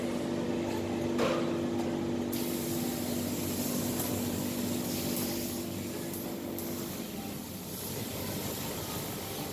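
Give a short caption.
Industrial steam iron hissing in bursts as it presses fabric on a pressing table.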